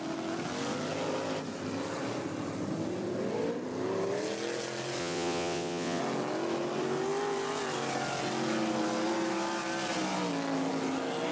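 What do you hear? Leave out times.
Winged dirt-track sprint cars' V8 engines, several cars lapping the oval, their pitch rising and falling as they accelerate out of the turns and lift into them.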